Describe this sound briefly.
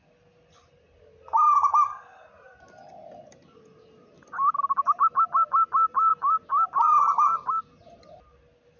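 Zebra dove (perkutut) cooing: a short burst of coos.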